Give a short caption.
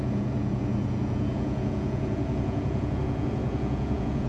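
City bus's rear-mounted engine, heard from the seats right beside it, running steadily as the bus drives along. Its pitch shifts several times with changes in speed and load, with a faint high whine above it.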